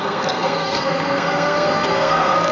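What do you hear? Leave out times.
Keihan electric train accelerating from a standstill, sped up sixfold.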